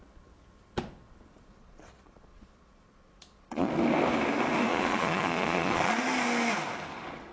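Vita-Mix Total Nutrition Center blender. There is a knock about half a second in, then the motor starts suddenly about three and a half seconds in and runs loudly for about three seconds, chopping chunks of cucumber and tomato into a blended romaine-and-water base, before tapering off near the end.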